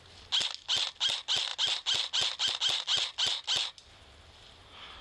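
Airsoft rifle firing a quick string of about twelve single shots, close to four a second, in an even rhythm, starting about half a second in and stopping about a second before the end.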